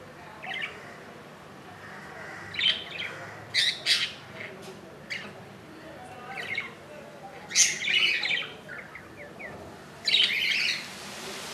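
Budgerigars giving short, scratchy squawks and chirps, one call every second or so, with a longer chattering call about seven and a half seconds in.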